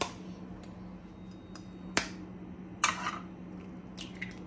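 A steel spoon tapping a raw egg's shell to crack it: three sharp taps, the third about three seconds in with a short crackle as the shell gives, then a few lighter clicks near the end as the shell is pried apart. A steady low hum runs underneath.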